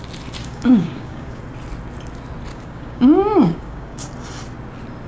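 A woman's closed-mouth "mmm" hums while chewing a mouthful of burger: a short falling one about a second in, then a longer one that rises and falls just past three seconds. Faint chewing sounds come in between.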